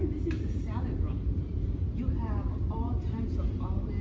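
A woman talking over a steady low rumble.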